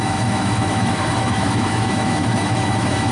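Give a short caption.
Steady low mechanical hum with faint constant whining tones above it, unchanging throughout.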